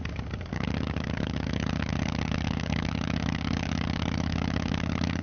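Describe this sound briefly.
Harley-Davidson Forty-Eight's air-cooled V-twin running loud through Vance & Hines exhausts.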